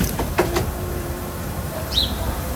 Sound effects > Objects / House appliances
Car Lock Key Door Open And Close (Opel Mokka) (2024) (Disarm) (Alarm) [Beep 2 Times)
Recorded with an iPad Pro 2021, And made With Audacity. Car Lock Key Door Open And Close with Alarm Using Opel Mokka
alarm, automobile, car, carkey, cars, close, door, drive, engine, field-recording, lock, motor, opel, opelmokka, sensor, start, vehicle